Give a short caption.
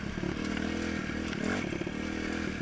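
Dirt bike engine running while being ridden.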